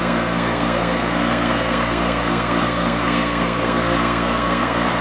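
Electric desk fan running with a steady whir and an even low hum.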